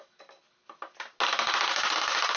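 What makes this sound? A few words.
bar clamps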